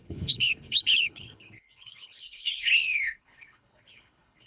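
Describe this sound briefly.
Female red-whiskered bulbul calling: clusters of three or four quick, sweeping whistled notes, repeated with short pauses between. This is the kind of female call played to rouse male bulbuls into singing.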